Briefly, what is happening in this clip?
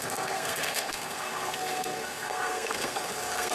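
Plastic kayaks being turned over by hand on dry leaves: scattered knocks and bumps of the hulls.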